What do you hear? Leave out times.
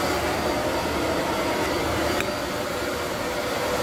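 Steady whooshing of an electric fan heater running, with a few faint clicks.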